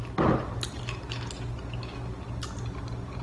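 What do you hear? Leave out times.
Close-up chewing of a sub sandwich: soft, wet mouth clicks over a steady low hum.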